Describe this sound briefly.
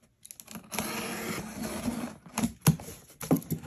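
A cardboard box being cut open: a few scattered clicks.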